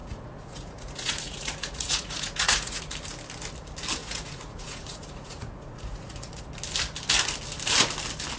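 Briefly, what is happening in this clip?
Foil wrappers of Select basketball trading-card packs crinkling and tearing in irregular bursts as gloved hands rip the packs open.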